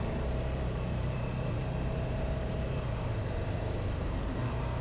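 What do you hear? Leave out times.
Motorcycle engine running at a steady cruise, its pitch easing off and picking up a little now and then, over a constant rushing noise.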